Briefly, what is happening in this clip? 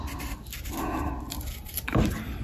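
Small kitchen knife scraping and slicing the skin off a hard green dwarf Cavendish banana, faint and scratchy.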